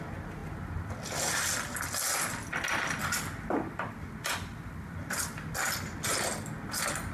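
Hands rummaging through loose plastic LEGO pieces in a container: short bursts of clattering and rattling that start about a second in and keep coming until near the end.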